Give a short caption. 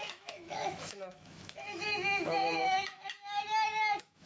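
A child's high voice talking or calling out, its pitch gliding up and down, with some light clinks of plates and cutlery.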